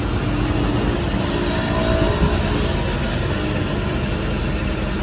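Steady low rumble of motor vehicles, with a faint engine hum held through the middle.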